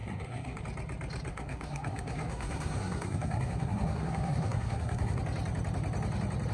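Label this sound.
vehicle engine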